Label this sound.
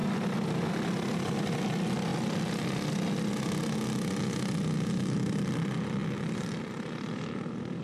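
go-kart engine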